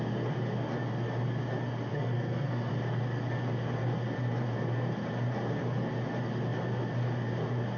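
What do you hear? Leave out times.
Commercial dough mixer running steadily while it kneads a large batch of bread dough in its steel bowl: a constant low motor hum with a faint steady high whine over the churning.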